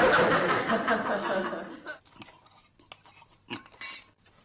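Studio audience laughter dying away over the first two seconds, then quieter scattered clinks of a fork on a bowl and eating noises as a bowl of instant noodles is eaten quickly.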